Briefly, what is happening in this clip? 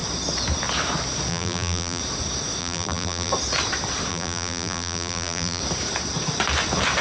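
Chihuahua sniffing rapidly through a felt snuffle mat for hidden kibble: faint, irregular runs of short snuffs and small clicks, over a steady thin high tone.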